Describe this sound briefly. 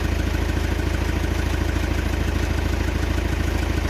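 Forklift engine idling steadily: a low, even drone.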